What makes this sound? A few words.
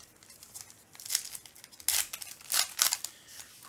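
card pack wrapper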